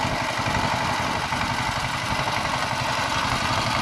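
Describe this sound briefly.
Kamco power tiller's 12 hp single-cylinder diesel engine running steadily while the tiller puddles wet paddy mud.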